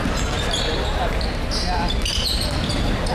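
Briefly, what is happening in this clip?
Basketball being dribbled on a hardwood gym floor during a game, with crowd chatter throughout.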